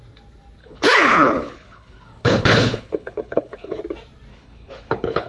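Parts of a stripped-down automatic transmission being handled on a workbench: a loud harsh burst a little over half a second in, then a knock and a run of short, light clicks and knocks.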